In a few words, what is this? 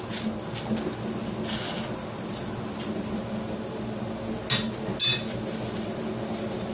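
spoon and pot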